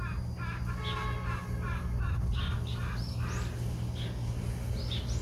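A quick run of short, high chirping animal calls, several a second, thinning out over the last few seconds.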